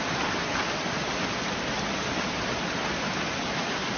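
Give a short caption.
Steady rainfall, an even hiss of falling drops that holds at the same level throughout, with no thunder.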